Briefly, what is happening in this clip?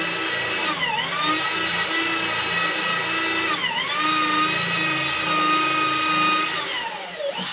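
Electric drill boring into the edge of a wooden door for the doorknob latch.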